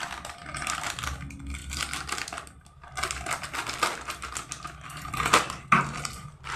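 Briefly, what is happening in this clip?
Scissors cutting across the top of a crinkly plastic snack packet, the wrapper crackling and rustling in many small irregular clicks as it is cut and handled.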